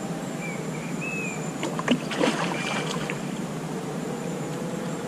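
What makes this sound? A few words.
water splash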